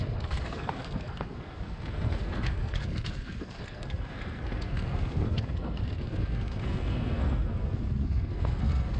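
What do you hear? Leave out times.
Wind buffeting a helmet-mounted camera's microphone as a mountain bike descends a dirt singletrack at speed, with tyre noise on the dirt and many short knocks and rattles from the bike over roots and rocks.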